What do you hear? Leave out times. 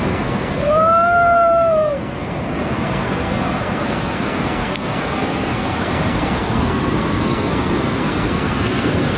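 Sea surf washing on a beach, a steady wash of noise.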